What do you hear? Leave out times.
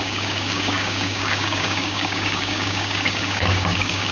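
Mutton curry bubbling and simmering in a pot while a metal ladle stirs through the gravy, knocking against the pot a few times.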